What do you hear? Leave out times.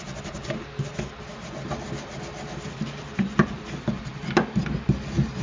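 Small brass wire brush scrubbing rapidly back and forth over a cast-iron lathe steady rest, scratching off paint softened by chemical stripper. A few sharper knocks come as the brush strikes the casting.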